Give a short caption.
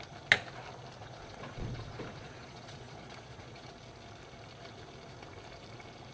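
Pot of ramen noodles in tomato sauce simmering.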